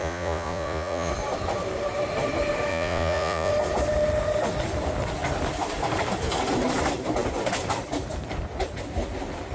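Mumbai suburban electric local train running at speed, heard from its open doorway: a steady rumble with a whine in the first half that fades about halfway. In the second half come many rapid clicks and knocks from the wheels on the track.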